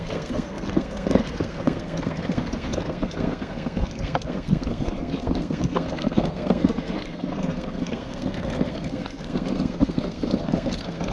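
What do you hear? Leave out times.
Baby stroller wheels rolling over asphalt, a steady rumble with a constant clatter of small rattles from the stroller frame.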